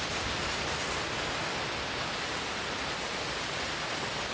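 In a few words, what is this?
texture sprayer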